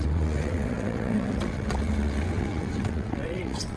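Boxing gloves smacking focus mitts a few times at an uneven pace, over a steady low rumble.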